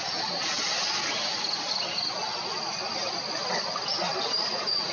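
Outdoor forest ambience dominated by a steady high-pitched insect drone, with a few short pulses in it about two seconds in. A brief rustling burst of noise comes just under a second in.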